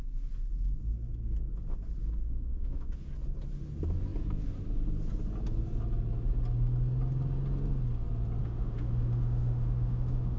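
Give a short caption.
Cabin sound of a 2007 Toyota 4Runner Sport Edition being driven: a steady low rumble of engine and road.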